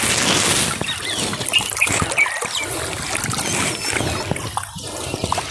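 Water splashing and trickling: a louder splash about half a second in, then small drips and splashes.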